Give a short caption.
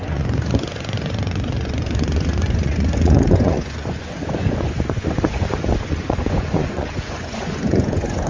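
Boat under way on a river: a steady low engine rumble and rushing water.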